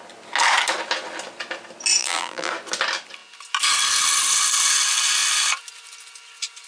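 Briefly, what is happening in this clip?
Irregular sharp metal clinks and knocks from handling the cast iron parts of a vintage Stanley No. 3 bench plane.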